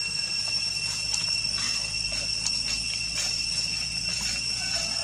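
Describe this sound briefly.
Steady insect chirring at two high pitches, with faint scattered rustles of dry leaves as a macaque steps through the leaf litter.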